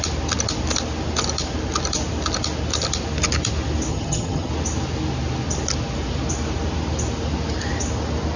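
Trigger of a butane utility lighter clicked over and over, a quick run of sharp clicks for the first few seconds, then one more click about six seconds in: the igniter sparking until the flame catches.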